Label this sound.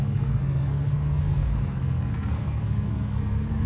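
vehicle engine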